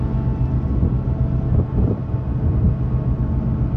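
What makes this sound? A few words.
ship engine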